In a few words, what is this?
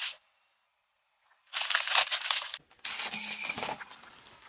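pencils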